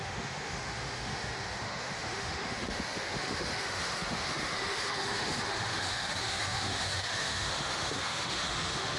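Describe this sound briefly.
Airbus A330-200 jet engines running at taxi power as the airliner rolls past close by.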